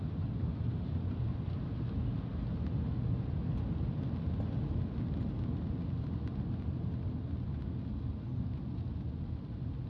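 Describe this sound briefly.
Steady low rumble of a car's engine and tyres on a wet road, heard from inside the cabin.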